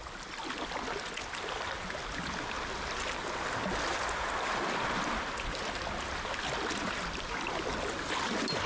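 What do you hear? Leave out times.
Kayak paddle dipping and splashing in the water in irregular strokes, with water washing against the hull.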